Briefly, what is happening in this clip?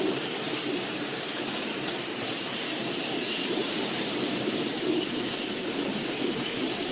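Ride-on miniature railway train running along narrow-gauge track, its wheels giving a steady rumble on the rails.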